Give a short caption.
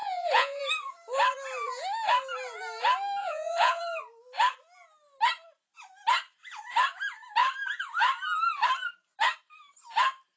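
Several small dogs howling together in long, wavering, yodel-like notes that slide up and down in pitch.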